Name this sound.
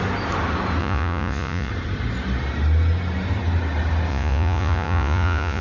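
rumble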